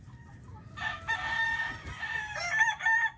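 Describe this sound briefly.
Gamefowl roosters crowing in turn.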